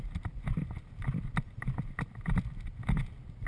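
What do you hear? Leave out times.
Horse galloping on grass, heard from the saddle.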